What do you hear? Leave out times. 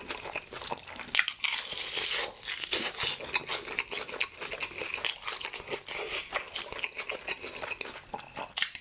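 Close-up chewing of a crispy fried honey chicken drumstick: crunchy bites and wet, smacking mouth sounds.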